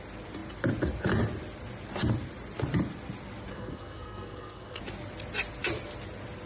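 Clear plastic lid and stainless steel motor head of an electric meat grinder/chopper being fitted onto its bowl: a string of sharp clacks and knocks, the loudest about one and a half seconds in, with a couple of lighter ones near the end.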